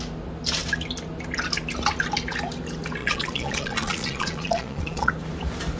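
A cat pawing at water in a plastic bowl: small, irregular splashes and drips, faint and scattered over several seconds.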